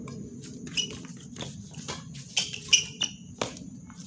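Badminton rally on a hard outdoor court: several sharp racket-on-shuttlecock hits and footfalls, with short rubber-sole squeaks on the court surface, the loudest hit about three seconds in.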